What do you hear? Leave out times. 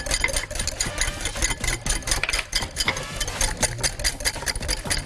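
Wire whisk beating egg yolks in a glass bowl.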